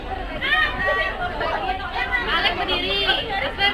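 Chatter of many overlapping voices, mostly young children's high voices, talking and calling out at once.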